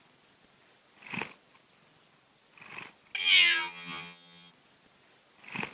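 A domestic cat meowing once, a single falling meow about three seconds in, between short soft breathy puffs every second or two.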